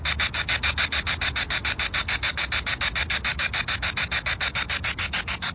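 P-SB7T spirit box sweeping through FM radio frequencies and played through a small Bluetooth speaker: white-noise static chopped into even pulses of about seven or eight a second as it jumps from station to station.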